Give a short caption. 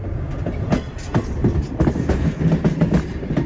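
Railroad passenger cars rolling directly over a microphone lying between the rails.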